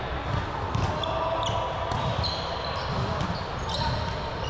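Indoor team ball game on a gym floor: repeated ball impacts and brief high sneaker squeaks, over indistinct voices.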